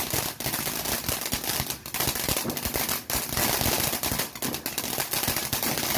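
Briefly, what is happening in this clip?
Phantom Fireworks Snowflake ground fountain spraying sparks with a dense, rapid crackling.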